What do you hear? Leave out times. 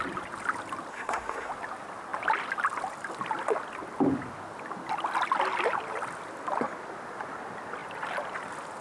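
Canoe paddles dipping and pulling through calm river water.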